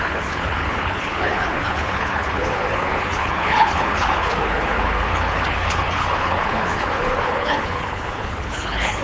Field recording, soundscape
rec. setup: M/S matrix-AKG mics (in Zeppelin mounted on Manfrotto tripod)>Sound Devices mixer. 88200KHz